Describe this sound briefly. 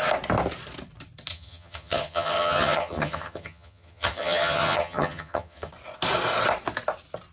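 Plain-edge section of a Benchmade Claymore's D2 folding-knife blade slicing through single-layer corrugated cardboard.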